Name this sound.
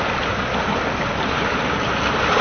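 sea waves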